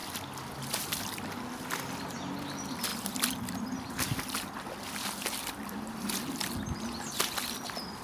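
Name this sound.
footsteps in water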